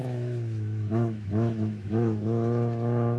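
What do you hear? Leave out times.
A Honda Civic hatchback race car's engine is driven hard through a cone slalom.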